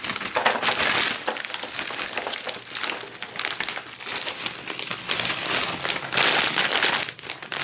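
Takis Fuego rolled tortilla chips being poured from a crinkling foil snack bag, the chips clattering onto a plate.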